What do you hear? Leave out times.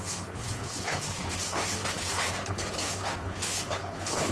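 Soft, irregular clicks and rustles of cats shifting and grooming on a pet bed inside a wire cage, over a steady low hum.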